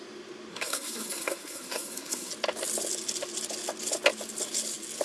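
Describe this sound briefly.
Hands handling a small cardboard blind box and a clear plastic bag of figure parts: crinkling and rustling plastic and cardboard with many small clicks and taps. The bag is slit with a snap-blade utility knife.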